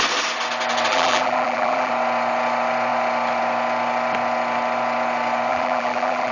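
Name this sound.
electric motor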